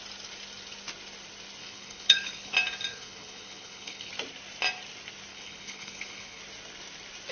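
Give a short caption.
Raw mutton pieces sizzling in a pan of fried spice paste.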